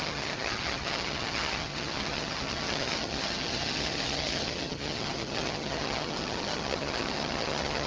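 Sea surf breaking and washing up the beach, with strong wind noise on the microphone; a steady rush of noise with no distinct single crash.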